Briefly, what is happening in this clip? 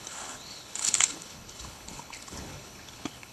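A maned wolf chewing food, faint scattered crunches, about five in all.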